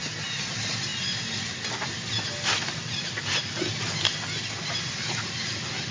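Outdoor ambience: a steady low hum with faint short chirps and a few sharp clicks and rustles scattered through it.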